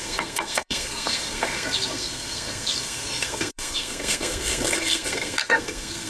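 A cleaver chopping on a wooden chopping block in quick knocks, then chickens clucking in the background with one sharp knock of the cleaver on the block near the end.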